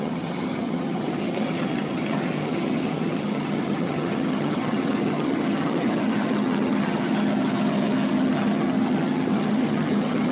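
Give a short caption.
Amtrak passenger train standing at the platform, its cars giving off a steady ventilation and electrical hum.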